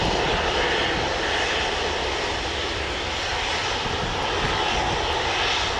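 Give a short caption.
Airliner jet engines running at the airport, a steady rumble. Early on there is a quick run of about seven short, sharp sounds.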